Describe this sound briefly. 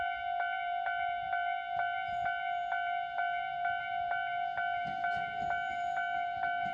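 Japanese level-crossing alarm bell ringing steadily in rapid repeated dings.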